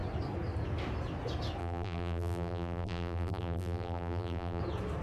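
Chicks peeping: many short, high chirps that each fall in pitch, repeated several times a second, with a few sharp clicks over a steady low background rumble.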